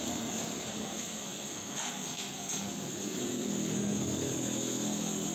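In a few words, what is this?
machinery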